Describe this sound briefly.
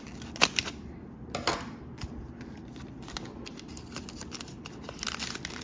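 Cellophane wrapper of a Panini Prizm basketball card cello pack being torn open and crinkled, with scattered sharp crackles and clicks as it is handled.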